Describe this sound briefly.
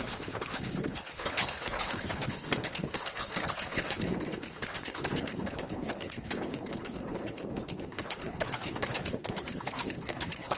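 Vintage Lister stationary engines running, a steady clatter of rapid, even beats from the engines and their valve gear.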